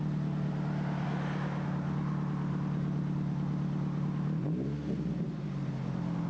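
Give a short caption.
Ford Focus engine running through a Mongoose exhaust with OBX headers and no catalytic converter.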